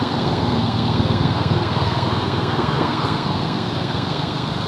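Steady rush of flowing river water, with a low rumble that comes in suddenly at the start and slowly fades.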